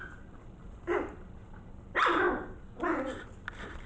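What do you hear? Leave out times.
Five-week-old Maltese-mix puppy yapping.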